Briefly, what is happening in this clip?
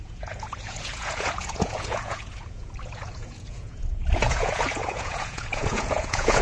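Irregular splashing and sloshing in shallow muddy water as fish are chased and grabbed by hand.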